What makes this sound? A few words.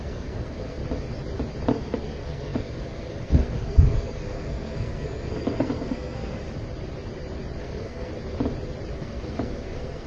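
paintbrush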